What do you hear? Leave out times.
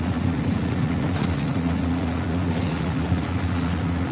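Auto rickshaw engine running steadily as the rickshaw drives along, heard from inside the open passenger cab as a loud low hum with road and traffic noise.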